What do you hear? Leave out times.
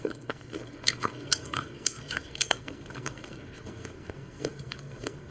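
Crispy fried chicken being bitten and chewed right at a handheld clip-on microphone: sharp, crisp crunches in clusters with softer chewing between.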